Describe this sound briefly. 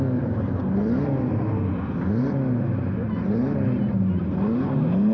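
Rally car engine driven hard.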